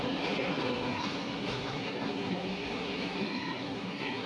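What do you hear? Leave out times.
Freight train passing close by.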